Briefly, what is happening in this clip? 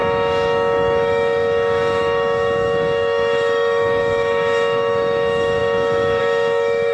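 Emergency Alert System-style alarm tone: a steady chord of several pitches held unbroken, without rising or falling.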